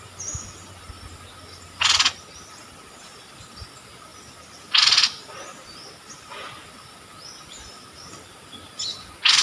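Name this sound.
bulbul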